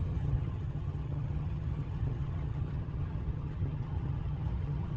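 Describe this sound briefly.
Tractor and combine engines running steadily, heard from inside the tractor cab.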